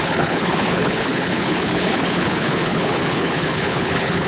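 Kubota DC105X combine harvester running at work while cutting rice: a loud, steady diesel engine drone with a low hum, under an even mechanical rush from the header and threshing machinery, heard from close on board.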